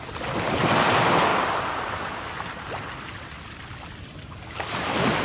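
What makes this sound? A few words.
sea waves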